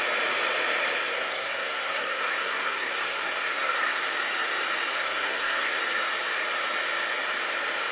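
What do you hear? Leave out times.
Craft heat gun blowing hot air steadily onto a paper butterfly to melt embossing powder.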